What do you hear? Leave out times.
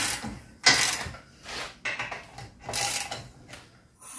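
Irregular metallic clanks and scrapes as a long wrench works a seized brake caliper bolt.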